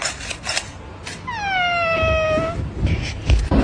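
A cat meows once: one long drawn-out call that starts high and slides down, beginning about one and a half seconds in. A few sharp clicks come before it.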